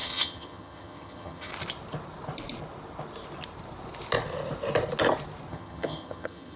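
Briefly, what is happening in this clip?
Kitchen scissors snipping fresh coriander: short, sharp snips at irregular intervals.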